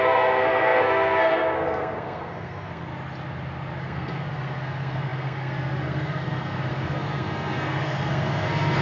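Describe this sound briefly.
Air horn of an approaching EMD SD70ACU diesel locomotive sounding in a long, long, short, long sequence, the standard grade-crossing signal. Under it the locomotive's engine and the train rumble, growing louder as it nears.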